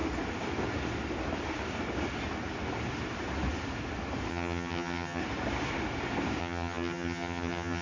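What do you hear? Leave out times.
Passenger train running along the track, heard from on board: a steady rumble with the clickety-clack of the wheels over rail joints.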